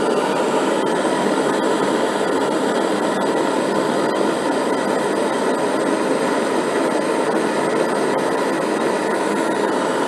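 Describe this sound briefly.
Handheld gas blowtorch flame running steadily against an aluminium scooter crankcase, heating it for the crankshaft fitting.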